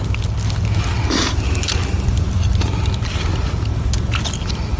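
Rustling and scraping of clothing and gear handled close to a chest-mounted camera's microphone, with scattered light clicks and one louder rustle about a second in, over a low steady rumble.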